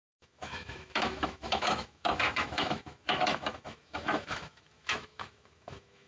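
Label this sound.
hand tools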